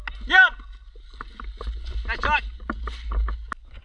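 Outdoor airsoft skirmish: a low rumble of wind and movement on the microphone under scattered clicks and snaps, with two short shouted voice calls, one about half a second in and one about two and a half seconds in.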